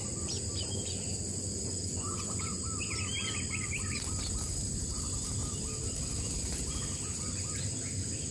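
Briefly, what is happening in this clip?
Scattered bird calls.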